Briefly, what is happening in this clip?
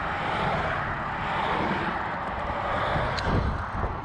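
Ride noise from a bicycle-mounted camera.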